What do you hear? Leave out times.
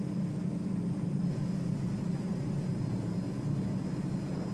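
Two-phase palm oil decanter centrifuge running at speed: a steady low hum from the spinning bowl and its drive motor.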